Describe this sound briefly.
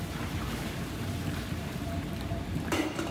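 A steady hiss like sizzling, with a faint steady hum under it, from a tofu workshop beside a steaming pot of hot soy milk.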